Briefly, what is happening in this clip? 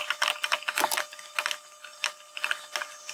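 Soldering LED pins on a circuit board: rapid, irregular small clicks and ticks as the soldering iron tip and solder wire touch the pins, over a faint steady whine.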